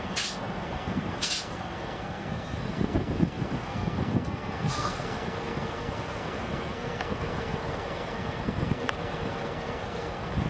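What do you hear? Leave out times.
Reach stacker's diesel engine running steadily as it lowers a shipping container onto a flat rail wagon, with scattered sharp clanks and short hisses throughout.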